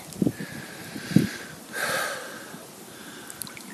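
A man breathing and sniffing, with two short low thumps about half a second and one and a half seconds in, then a longer breath out about two seconds in.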